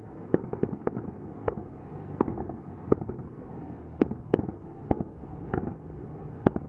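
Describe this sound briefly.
Fireworks going off.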